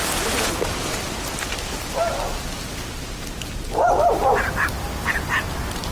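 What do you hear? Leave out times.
Domestic ducks quacking.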